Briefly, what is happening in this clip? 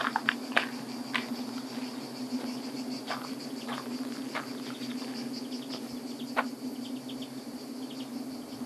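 Steady insect buzz outdoors, with scattered light clicks and crunches of footsteps on dry dirt and pine needles.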